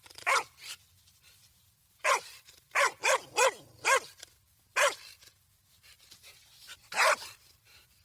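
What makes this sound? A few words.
dog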